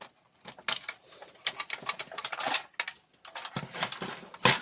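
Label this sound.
electric screwdriver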